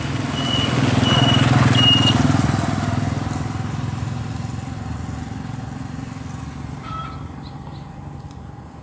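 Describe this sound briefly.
A motor vehicle passing by.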